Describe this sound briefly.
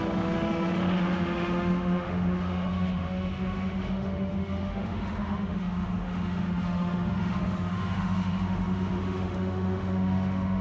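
Racing car engines running on a circuit, several engine notes rising and falling in pitch as the cars accelerate and pass, over a steady low drone.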